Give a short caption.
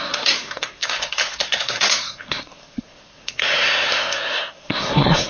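Typing on a computer keyboard: irregular runs of keystroke clicks with short pauses.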